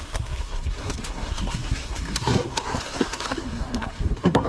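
A hooked redfish thrashing and splashing at the water's surface as it is netted, a run of short, sudden splashes, with wind buffeting the microphone as a steady low rumble.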